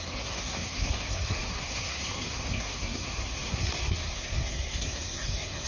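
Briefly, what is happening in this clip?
Water trickling and splashing steadily from a small rock waterfall into a garden koi pond.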